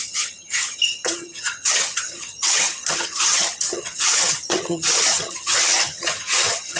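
Raw plantain being shaved on a handheld vegetable slicer: repeated rasping strokes, about two a second, as slices fall onto a steel chopping board.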